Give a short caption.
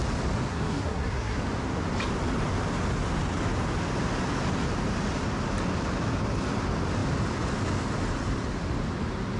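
Ocean surf breaking on and washing through the rocks of a jetty: a steady rushing noise.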